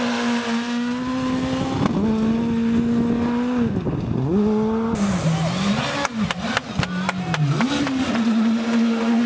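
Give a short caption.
Super 2000 rally cars' four-cylinder engines revving hard at high rpm, the pitch climbing and dropping with gear changes as cars pass by at speed, in several separate passes one after another.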